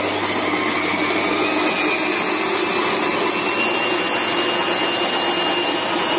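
Silvercrest SKM550B1 food processor starting up and running steadily with a high motor whine, its fine shredding disc shredding celery pushed down the feed tube.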